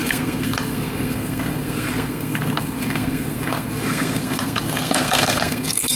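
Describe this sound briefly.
Hand tools and loose parts clinking and knocking against the plastic housing and metal engine parts of a Stihl MS462 chainsaw being taken apart: scattered clicks and clacks.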